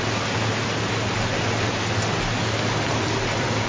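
Steady rain falling: an even hiss with a few sharp, louder drop ticks, one about two seconds in and another near the end.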